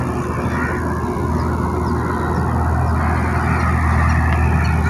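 Open-field ambience: a steady low hum and rumble that grows a little louder partway through, with a few faint bird calls.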